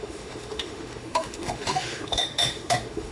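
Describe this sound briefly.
A kitchen utensil stirring and clinking against cookware.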